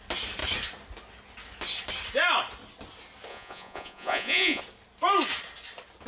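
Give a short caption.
A man's short, sharp exertion shouts while throwing a punching combination, about four of them, each rising and falling in pitch. Dull thuds come in between them.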